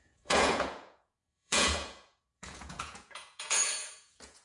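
Metal tools knocking and clanking against a Honda PL3 manual transmission while prying out its seized speedometer gear: two sharp, loud knocks with a short ring, then lighter clicks and a ringing metal clank about three and a half seconds in.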